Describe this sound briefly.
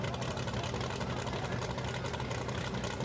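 Big-engined mega mud trucks running hard under load in a truck tug of war.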